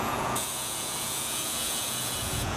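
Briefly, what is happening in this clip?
City transit buses and traffic on the street, with wind buffeting the microphone for the first part; a short horn toot is among the traffic sounds.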